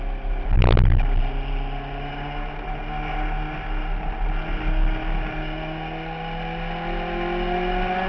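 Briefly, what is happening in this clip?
Onboard sound of a Fiat 124 race car's twin-cam four-cylinder engine at racing speed.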